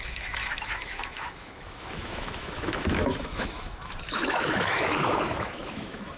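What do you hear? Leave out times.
Kayak paddle strokes: water swishing and splashing in three long surges.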